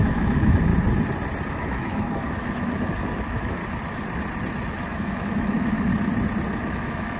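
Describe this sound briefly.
JCB 3CX backhoe loader's four-cylinder diesel engine running steadily.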